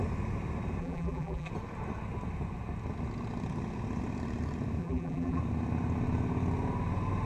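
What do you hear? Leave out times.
Touring motorcycle engine running under way on a twisty road, its pitch rising and falling again and again as the rider works the throttle and gears through the bends, over a steady rush of road and wind noise.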